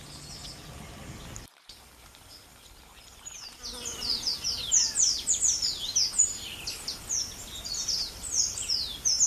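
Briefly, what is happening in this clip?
Many small songbirds chirping and twittering in quick, high-pitched bursts.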